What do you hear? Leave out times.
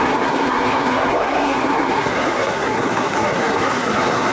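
A steady motor hum, unchanging in pitch, over a constant background hiss.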